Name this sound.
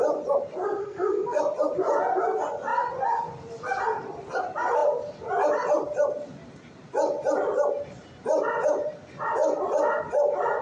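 dog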